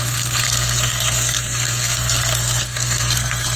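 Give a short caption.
Hot oil sizzling steadily in a nonstick frying pan as raw meatballs are set in one by one, a fine crackly hiss with a few soft knocks. A steady low hum runs underneath.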